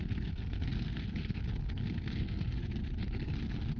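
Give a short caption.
Powerboat running steadily under way, heard from its bow: a continuous low engine rumble mixed with rushing water along the hull and wind on the microphone.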